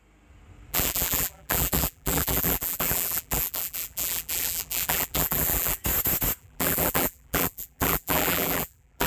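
Handheld steam-cleaning gun of a mobile steam car-wash unit hissing as it jets steam into a car's floor carpet. The trigger is pulsed, giving many short hissing blasts with brief breaks, starting about a second in.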